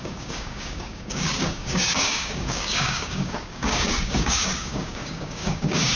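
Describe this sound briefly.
Light kickboxing sparring: padded boxing gloves thudding against gloves and headgear, and bare feet stepping and shuffling on the mat. The strikes come in irregular flurries.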